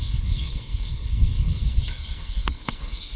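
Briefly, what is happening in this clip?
Small birds chirping and twittering over a low, uneven rumble on the microphone.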